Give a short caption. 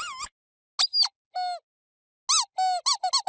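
Dog squeaky toy squeezed in quick runs of squeaks, about eight short bursts with silent gaps between them. Each squeak wobbles up and down in pitch.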